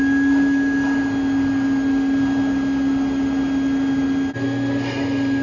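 Plush-stuffing machine's blower motor running steadily with a constant hum, blowing polyester fiberfill around its tank and into a stuffed animal. The hum drops out for an instant about three-quarters of the way through, then carries on.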